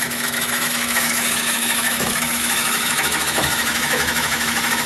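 Battery-powered electric motor of a coin-operated pool table's ball-release mechanism running steadily, whirring with a fast rattle as it tilts the aluminium ball tray; quite noisy.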